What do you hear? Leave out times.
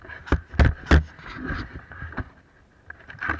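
Handling noise on an action camera: a string of sharp knocks and scrapes with rustling as it is moved through branches and grass.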